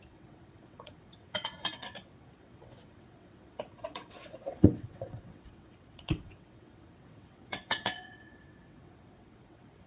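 Metal measuring spoon clinking against a glass mixing bowl while seasonings are measured in, in a few short clusters, the last one ringing briefly. A dull knock in the middle as a container is set down on the counter.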